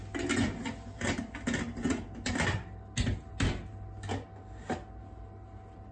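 Stainless-steel pressure cooker lid being set on and locked shut: a run of metal clicks and clanks, about a dozen, the loudest a little past halfway, dying away in the last second.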